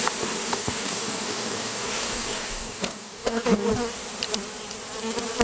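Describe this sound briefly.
A large honeybee colony buzzing steadily in an open hive box, disturbed as it is driven down between the frames. Brief thumps and rustles come through now and then.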